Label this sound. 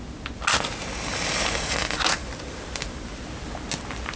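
kerosene stove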